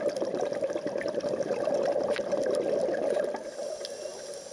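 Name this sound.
scuba regulator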